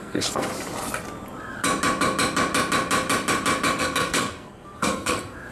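Wooden spatula knocking rapidly against a metal saucepan of thick jam, about six or seven strikes a second for a couple of seconds. The pan rings with each strike. A few single knocks come before and after the run.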